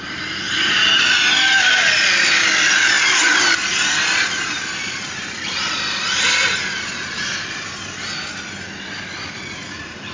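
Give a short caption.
Electric 1/8-scale RC car, a Hobao Hyper VT with a brushless XERUN 2200kV motor on 6S, accelerating and running past on asphalt. Its motor whine rises and falls in pitch.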